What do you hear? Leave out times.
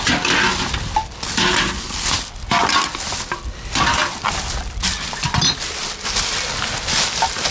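Plastic rubbish bags rustling while drink cans and bottles clink and knock as they are rummaged through by hand, a steady run of short clinks and thunks.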